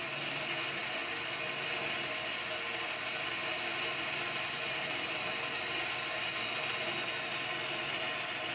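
Greenlee 1346 6-by-9-inch horizontal metal-cutting bandsaw running steadily, its blade cutting through a steel tube clamped in the vise.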